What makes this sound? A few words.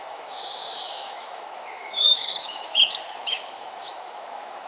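bird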